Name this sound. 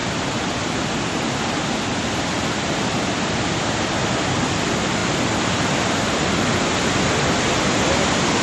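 waterfall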